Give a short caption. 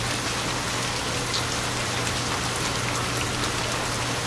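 Steady rain falling: a continuous, even hiss of rain with now and then a single drop tick standing out.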